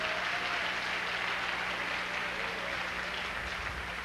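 A congregation applauding, a dense steady clatter of many hands that begins to ease off near the end.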